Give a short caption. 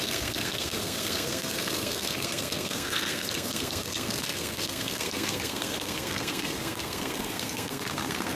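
Whole fish sizzling as they fry in hot oil in a steel wok over a wood fire, a steady hiss with scattered sharp pops.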